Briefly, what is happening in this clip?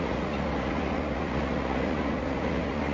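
Fire apparatus running steadily under pump load: a low diesel engine drone with a faint steady high whine over a broad even rush.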